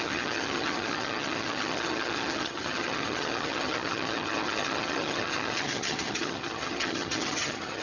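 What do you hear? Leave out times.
Millionaire direct-multiplication mechanical calculating machine: a few sharp clicks as number keys are set.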